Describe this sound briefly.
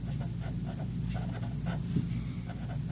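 Pen scratching across notebook paper in a run of short, irregular strokes as words are written out by hand. A low steady hum sits beneath it.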